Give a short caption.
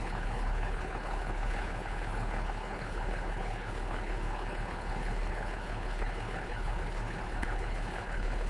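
Cummins DMF14HZ diesel engine of a JR KiHa 47 railcar idling steadily, with a slow, even rise and fall in loudness.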